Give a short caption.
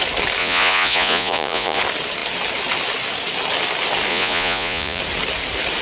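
Heavy rain falling on a tent, a steady rush of noise.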